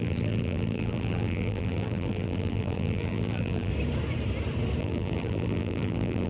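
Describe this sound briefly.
Ford and Dodge pickup truck engines at full throttle, racing side by side through a flooded mud pit.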